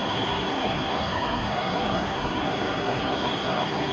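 Steady mechanical hum and hiss of an electric train standing at the platform, its onboard equipment running with a constant high whine.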